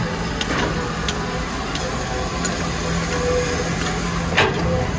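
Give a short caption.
Heavy construction machine's diesel engine running steadily.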